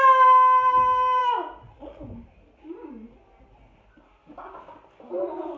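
A voice shouting one long, held "Go!" that lasts about a second and a half, the start signal of the countdown, followed by faint, scattered sounds and some voices near the end.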